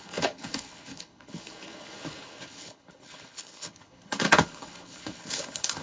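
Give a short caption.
A cardboard shipping carton being opened by hand: irregular scraping, tearing and rustling of cardboard and packing tape.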